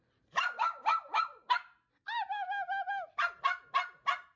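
Dog barking excitedly in two quick runs of short, sharp barks, with high wavering whines between them and near the end, as it is greeted by its owner.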